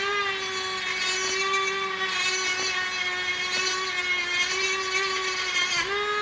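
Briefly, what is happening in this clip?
Cordless Dremel rotary tool with a cut-off wheel whining at speed while grinding the locking teeth off a plastic mount.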